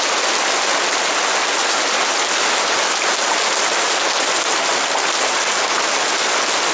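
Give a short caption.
Heavy rain falling steadily: an even hiss of countless drops that keeps up without a break.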